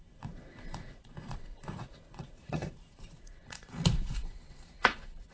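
A trading card pack's wrapper being handled and opened with gloved hands: faint scattered crinkles, rustles and light clicks, with one sharper click about four and a half seconds in.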